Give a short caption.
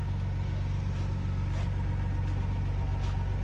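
Ford F-150 pickup's engine idling steadily, with a few faint light clicks over it.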